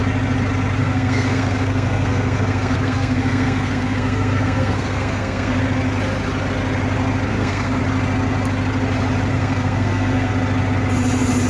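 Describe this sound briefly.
Diesel engine of a Hydra pick-and-carry crane running steadily, heard from the operator's cab.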